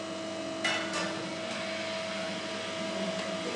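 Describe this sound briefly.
Deratech Technica Plus 250-ton CNC hydraulic press brake running with a steady hum while it cycles through bends. Scattered clicks and knocks come from the steel sheet being handled and bent.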